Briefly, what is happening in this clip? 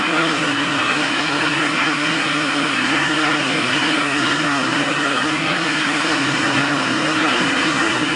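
Diesel engine of a Case IH Quadtrac 620 track tractor running steadily under load as it pulls a strip-till bar.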